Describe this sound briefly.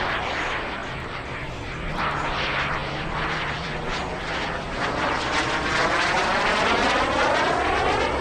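Subsonex JSX-2 mini jet's single small turbojet engine running as the jet flies aerobatics overhead, a steady jet roar.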